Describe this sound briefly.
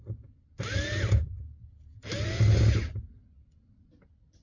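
Cordless drill/driver driving screws down through a rubber floor mat, run in four short bursts. The motor whine rises in pitch as each run starts and drops as it stops, and the last run is the longest.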